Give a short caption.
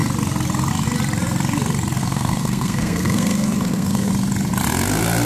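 Junior dragster engine running steadily with a rough note.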